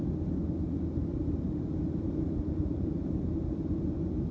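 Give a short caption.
Steady low rumble of a Boeing 737-700's CFM56-7B turbofan engines and the airflow, heard inside the cabin from a window seat over the wing during the climb after takeoff.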